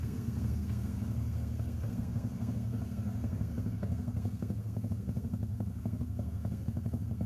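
Honda Pop's single-cylinder four-stroke engine idling steadily just after its first cold start of the day, exhaust pulses coming through an aftermarket Fusion Racing muffler in a fast, even clatter.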